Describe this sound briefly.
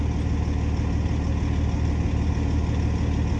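Heavy wrecker truck's diesel engine running steadily at a low, even speed.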